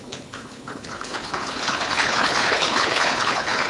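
Audience applauding: a few scattered claps at first, building from about a second in into steady applause.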